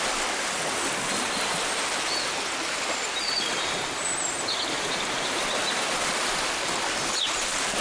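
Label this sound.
ocean waves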